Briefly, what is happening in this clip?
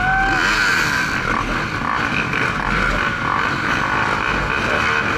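Several motocross bike engines idling and blipping their throttles together at a starting gate, their pitches rising and falling and overlapping.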